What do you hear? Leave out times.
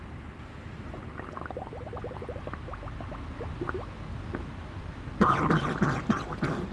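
A man coughing and clearing his throat in short fits.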